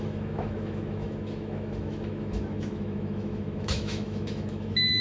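Countertop microwave running with a steady low hum as it heats butter, with a light knock near four seconds in. Its end-of-cycle beep sounds near the end, signalling that the heating time is up.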